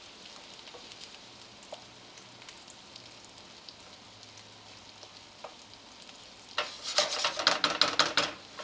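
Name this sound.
frying pan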